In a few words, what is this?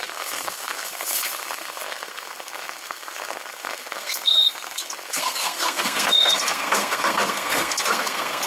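tractor engine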